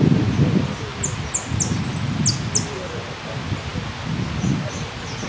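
Caged saffron finch (Argentine jilguero) singing a short phrase of high, thin notes, a few quick downward sweeps and a rapid trill, about a second in, with a few faint notes near the end. A low, uneven background rumble runs underneath.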